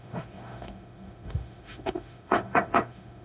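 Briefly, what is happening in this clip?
A wax crayon tapped and set down on a wooden shelf top.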